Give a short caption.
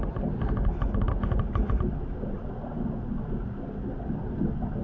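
Steady rushing, rumbling water noise in a fish-rearing tank.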